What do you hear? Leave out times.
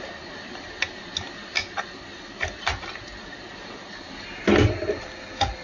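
Scattered small clicks and taps of a screwdriver and small metal parts as a 2012 Mac Mini is reassembled.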